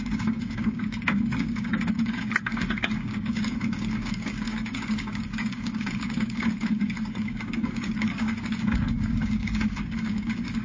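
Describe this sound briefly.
Fishing boat's engine running with a steady low drone, with water rushing and splashing along the hull.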